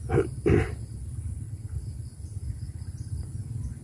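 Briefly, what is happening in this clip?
Steady high-pitched chirring of insects over a low steady rumble.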